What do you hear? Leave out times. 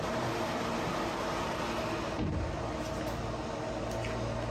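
Steady hum of an electric pet drying cage's fans.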